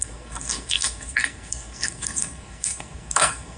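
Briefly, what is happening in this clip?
Clear slime squeezed and stretched between fingers, giving a string of small sticky pops and crackles.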